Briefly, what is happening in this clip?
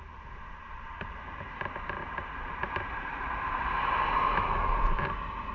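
Motorcycle riding, heard from an onboard camera.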